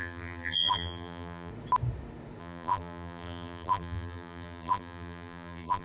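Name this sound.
phone beep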